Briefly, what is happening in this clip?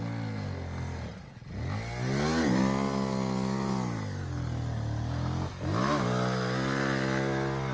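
A 200 cc enduro dirt bike's engine revving up and down again and again as it is ridden through deep mud, with long high-revving stretches.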